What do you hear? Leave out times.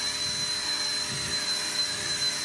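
Pressure washer running, its lance spraying water to rinse a freshly sealed car body panel.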